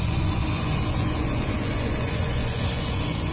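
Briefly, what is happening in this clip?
A steady hiss over a low steady hum.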